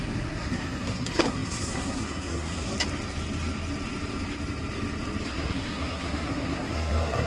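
Roadside street noise: a steady low rumble of road traffic, with two sharp clicks about a second and a half apart near the start.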